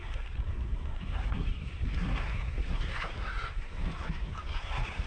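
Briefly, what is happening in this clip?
Wind rumbling on the microphone over sea water washing at the shore.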